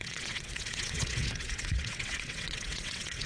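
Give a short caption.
Snowboard sliding through fresh powder snow: a steady rushing hiss, with a few dull low thumps now and then.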